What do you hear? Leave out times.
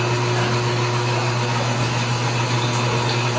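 A steady low machine hum with an even hiss, unchanging throughout, with a few faint ticks on top.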